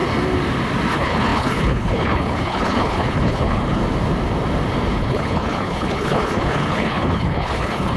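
Water rushing along a waterslide flume under a sliding rider, mixed with wind buffeting the microphone: a steady rushing noise.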